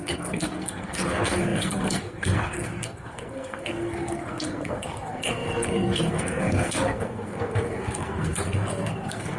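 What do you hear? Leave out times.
Close-up eating sounds from people eating rice and curry by hand: wet chewing, lip-smacking and mouth clicks, with fingers squishing and mixing rice on a plate.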